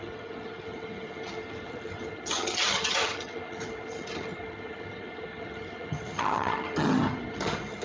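Plastic casing of a split air conditioner's indoor unit clattering and clicking as it is handled and unscrewed with a screwdriver, in two short bursts about two and six seconds in, over a steady faint hum.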